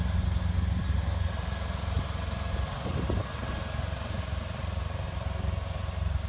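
Semi truck's diesel engine idling with a steady low rumble.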